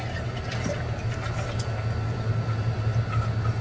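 A person gulping a drink from a large jug, with soft repeated swallows over a steady low hum.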